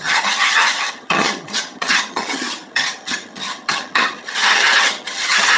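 A utensil stirring and scraping ground garam masala spices around a frying pan as they roast in a little oil, in repeated scraping strokes with a sharp knock against the pan about three and a half seconds in.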